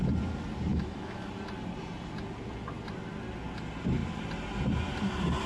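Windscreen wipers sweeping across a rain-wet windscreen, heard inside the car: two short swishes near the start, a pause, then three more near the end. Under them run a low engine hum and faint ticking of raindrops on the glass.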